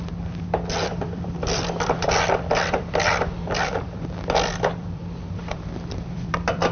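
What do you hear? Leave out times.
Hand socket ratchet clicking as nuts are tightened down, in several quick runs of rapid clicks with short pauses between them.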